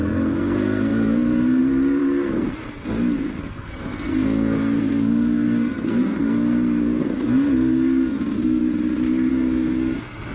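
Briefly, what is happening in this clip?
Enduro dirt bike engine running as the bike is ridden.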